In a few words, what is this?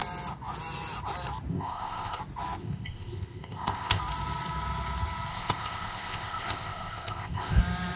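RC bulldozer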